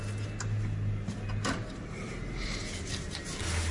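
A few sharp clicks and light rubbing as a wire and its ring terminal are handled and fitted onto a starter solenoid stud, the loudest click about a second in, over a low steady hum.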